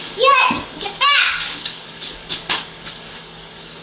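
Two short, high-pitched kiai shouts from a young girl doing taekwondo self-defense moves, about half a second and a second and a quarter in, followed by a few light knocks.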